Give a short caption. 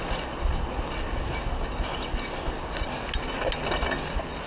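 Bicycle rolling along an asphalt road, heard from on the bike: steady wind and road noise with constant small rattles and clicks from the bike and its fittings.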